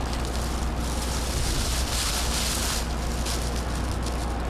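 Outdoor wind on the microphone: a steady low rumble with hiss, and a louder rush of hiss about two seconds in that lasts about a second.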